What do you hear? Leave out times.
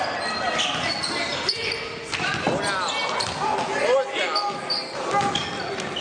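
Basketball game sound in a school gym: the ball bouncing on the hardwood floor as players dribble, over indistinct shouting voices of players and spectators.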